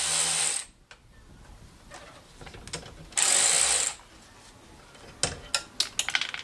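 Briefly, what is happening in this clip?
Cordless power tool with a socket spinning out the bolts of a bracket under the scuttle tray, its motor pitch wavering.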